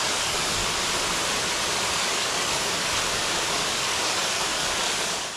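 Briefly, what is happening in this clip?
Mountain waterfall rushing steadily into its plunge pool.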